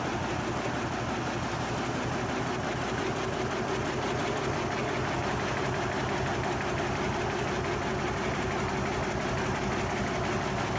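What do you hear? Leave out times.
Richpeace computerized multi-needle quilting machine running, its needles stitching in a fast, steady mechanical rhythm.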